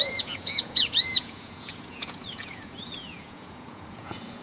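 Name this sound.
bird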